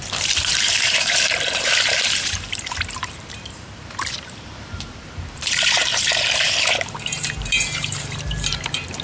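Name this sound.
washing water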